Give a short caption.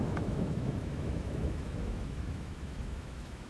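Thunderstorm.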